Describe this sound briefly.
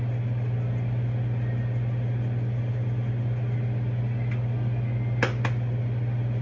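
Steady low fan hum in a kitchen.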